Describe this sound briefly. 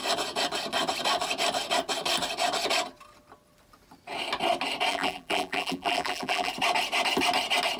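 Jeweler's saw cutting through a metal fork.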